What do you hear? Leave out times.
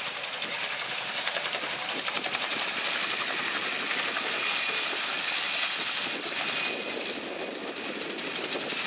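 Bell 47G helicopter running with its main rotor turning: a rapid, continuous chopping over engine noise, with a thin high whine that climbs slightly in pitch.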